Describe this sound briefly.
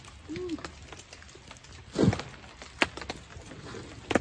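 Raindrops tapping on a tarp overhead.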